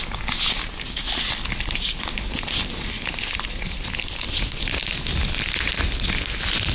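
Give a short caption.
Rubber gloves rubbing and crinkling right at a binaural microphone's ear capsules: a continuous run of quick, soft rustling strokes.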